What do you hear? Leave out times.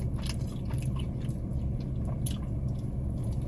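Close-up chewing and biting of fried chicken, with many small, irregular crunching and mouth clicks, over a steady low hum inside a car.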